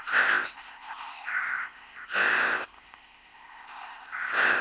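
A diver breathing through a demand-valve helmet, heard over the dive communications line: a loud hissing breath about every two seconds, with fainter breaths between.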